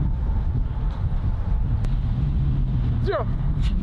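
A steady low rumble throughout, with one sharp knock about two seconds in: a football being struck.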